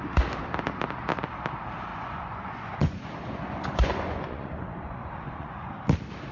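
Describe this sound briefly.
Aerial firework shells bursting one after another.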